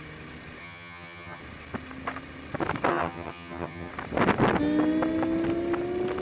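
KTM 790 Adventure's parallel-twin engine running as the bike is ridden along a lane, heard from an onboard camera with wind buffeting the microphone in a few gusts. The engine note rises steadily over the last couple of seconds.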